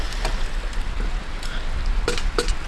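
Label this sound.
wind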